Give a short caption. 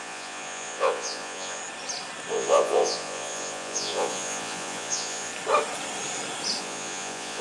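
A dog barking several times in short calls, some in quick pairs.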